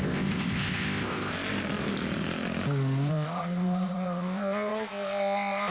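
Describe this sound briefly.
Off-road racing ATV and UTV engines revving under hard throttle on a dirt course.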